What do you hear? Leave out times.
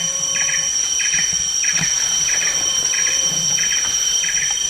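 Tropical forest insects calling.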